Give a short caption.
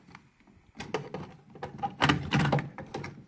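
Clicks, knocks and rattles of the gas burner's cables and plug connectors being handled, in irregular bursts with short pauses.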